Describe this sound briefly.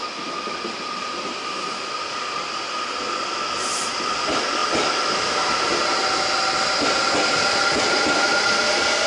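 Odakyu 60000 series MSE Romancecar electric train pulling away from a standstill. Its traction motors whine in several steady tones that slowly rise in pitch and grow louder as it accelerates.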